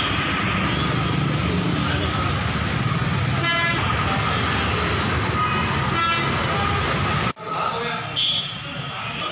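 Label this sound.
traffic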